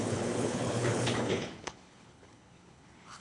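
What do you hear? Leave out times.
Electric tubular motors of motorized zipper-track roller screens running with a steady hum and a faint high whine.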